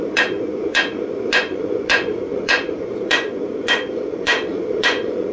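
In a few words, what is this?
hammer and anvil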